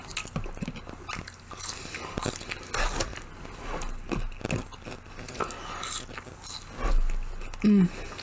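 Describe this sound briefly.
Close-up chewing and biting of fast-food chicken nuggets and fries, with scattered short crunches and mouth clicks.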